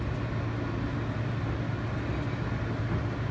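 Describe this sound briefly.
Subway car interior running noise with a steady low hum as the train pulls into a station.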